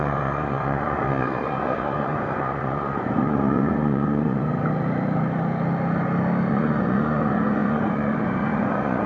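KTM 890 Duke GP's parallel-twin engine running under way over a steady rush of wind and road noise. About three seconds in, the engine note rises and grows louder as the bike accelerates, then holds.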